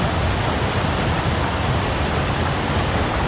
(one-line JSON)
{"title": "TaoMi River, 桃米里 Taiwan - Weir", "date": "2015-06-10 17:31:00", "description": "In the stream, Weir, Cicadas cry\nZoom H2n MS+XY", "latitude": "23.94", "longitude": "120.92", "altitude": "488", "timezone": "Asia/Taipei"}